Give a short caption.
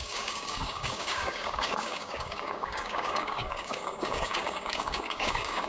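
Lectric XP folding e-bike riding over a rough, grassy trail: tyres rolling and the bike rattling with many small, irregular knocks.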